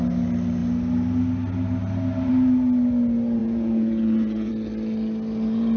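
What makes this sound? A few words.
sports car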